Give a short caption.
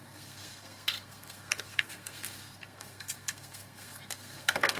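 Small clicks, taps and rustles of makeup-removal items being handled close by.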